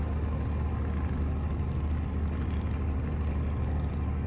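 Fountain fireworks in a display, giving a continuous rumbling roar with no separate bangs.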